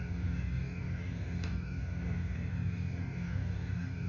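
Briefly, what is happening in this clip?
Off-road race car's engine idling steadily while the car stands still.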